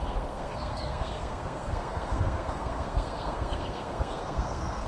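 Small birds chirping: short, high, falling notes repeated in quick groups throughout, over a steady outdoor background noise with irregular low rumbling thumps on the microphone.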